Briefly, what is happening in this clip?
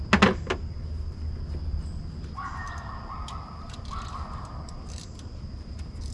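Scattered clicks and clinks of hand tools and plastic parts as the engine cover bolts, oil cap and dipstick are taken off, with a few short rattles.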